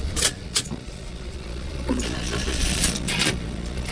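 Low rumble inside a car's cabin as it creeps along in traffic, with a few sharp clicks, the loudest near the end.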